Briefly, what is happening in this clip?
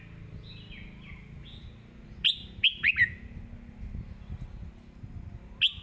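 Red-whiskered bulbul singing in the doubled-note 'เบิ้ล' style.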